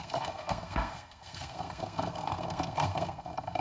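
Small irregular metal clicks and knocks of a 10 mm deep socket on a long driver being fitted onto and worked on an air box bolt, with a sharper knock about a second in and another about three seconds in.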